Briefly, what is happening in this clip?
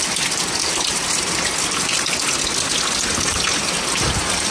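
Steady rain falling, with the quick ticks of many small drops landing close by.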